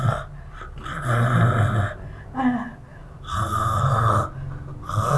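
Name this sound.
breathing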